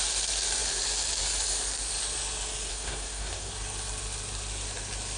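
Ginger-green chilli paste sizzling in hot oil with cumin seeds in a pressure cooker as it is stirred with a silicone spatula. The sizzle is loudest just after the paste goes in and eases a little over the following seconds.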